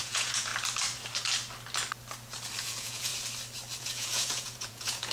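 Cardboard box and paper inner bag of dry corn muffin mix crinkling and tearing open with a run of small clicks, then the powdery mix pouring softly into a glass mixing bowl.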